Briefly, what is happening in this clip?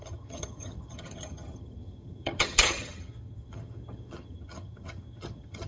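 Light, rapid metallic clicks of a hand bit driver turning the E6 Torx screws on a Briggs & Stratton twin-barrel carburetor.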